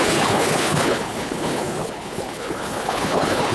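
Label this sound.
ocean waves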